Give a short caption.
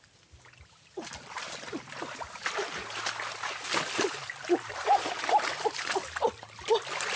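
Water splashing and sloshing in a shallow muddy stream as hands grope through it for fish.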